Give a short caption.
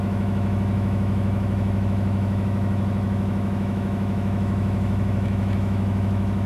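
A boat's engine running steadily under way, a constant loud low drone that does not change in pitch or level.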